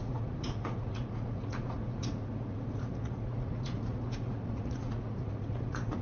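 Close-miked mouth sounds of a person chewing food: small wet smacks and clicks at an irregular pace, over a steady low electrical hum.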